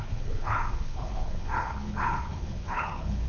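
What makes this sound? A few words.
dog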